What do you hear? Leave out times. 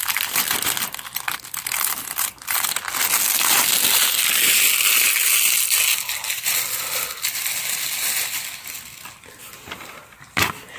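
Plastic shrink wrap being torn and peeled off a sealed DVD case, crinkling and crackling in irregular bursts.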